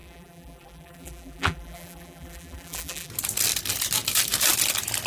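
A 2024 Bowman Sapphire trading-card pack being torn open by hand, its wrapper crinkling and tearing in a dense crackly run from about two and a half seconds in. A single sharp click comes a little before.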